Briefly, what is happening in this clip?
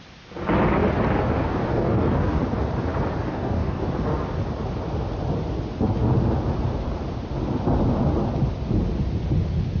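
Thunderstorm: rolling thunder over rain.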